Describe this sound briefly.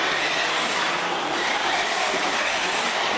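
Electric brushless 1/8-scale RC buggy (Bergonzoni R1) running on a loose dirt track.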